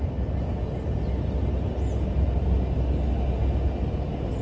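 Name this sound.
ambient noise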